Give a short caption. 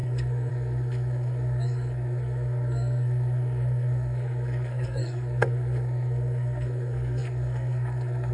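Fishing boat's engine running steadily: an even low hum with a regular pulsing throb beneath it, picked up through the hull. A few faint knocks sound now and then.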